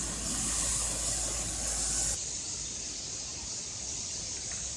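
Street-sweeper truck running, with a steady engine rumble and a high hiss of brushes and water. The sound cuts off suddenly about two seconds in, leaving a quieter, steady hiss.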